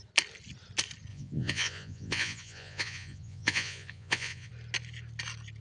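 Metal hoe blade chopping into dry, clumpy soil around onion plants, about one sharp strike every two-thirds of a second, loosening the earth at their bases. A low steady hum joins in about halfway.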